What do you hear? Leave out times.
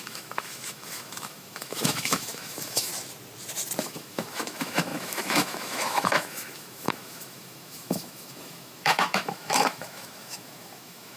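Packaging of a boxed RC brushless motor and speed-controller set being opened and handled by hand: irregular rustling, scraping and knocks of the box and its insert, ending with a few sharp clicks.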